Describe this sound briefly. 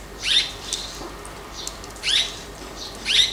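Red-rumped swallow calling: a rapid run of short, high chirps.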